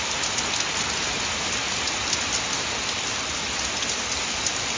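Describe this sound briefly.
Steady rain falling on leafy garden plants, with many close single drops clicking.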